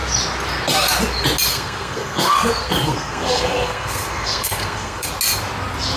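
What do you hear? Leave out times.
A man coughing several times, in short harsh bursts, choked by the chili in the paste he is pounding.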